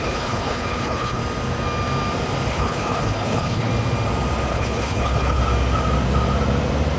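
Heavy diesel tow trucks running, a low engine rumble that grows louder in the second half under a steady high whine.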